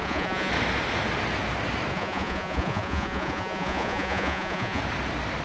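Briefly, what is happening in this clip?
Steady rushing of wind and sea.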